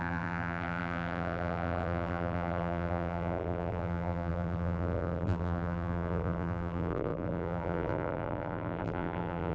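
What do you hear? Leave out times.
Apache attack helicopter flying low and close, its rotor beat and twin-turbine engine whine loud and steady.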